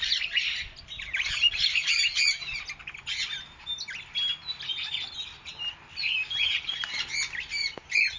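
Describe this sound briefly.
Caged red-rumped parrots calling: a continuous run of sharp chirps and squawks mixed with short, clear whistles held on one pitch.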